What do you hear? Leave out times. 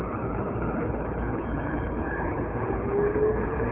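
Inside a crowded MRT-3 light-rail car, the train makes a loud, steady rumble.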